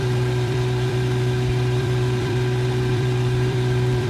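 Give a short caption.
A boat's outboard motor running at a steady cruising speed, a constant hum that holds the same pitch throughout.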